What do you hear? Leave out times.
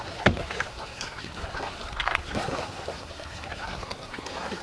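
Kayak paddling on calm water: paddle blades dipping and splashing, with water trickling and dripping off them, and a few low bumps now and then.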